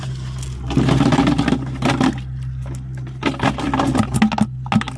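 A plastic fish trap is handled and shaken over a plastic bucket. About a second in there is a burst of rattling and scraping. Later comes a run of sharp knocks and taps as fish drop into the bucket and flap against its plastic sides.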